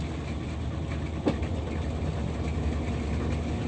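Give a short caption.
Consul 16 kg top-load washing machine spinning its basket: a steady motor hum and drum whir.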